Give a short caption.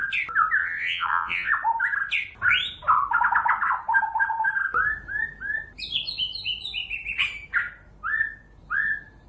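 White-rumped shama singing.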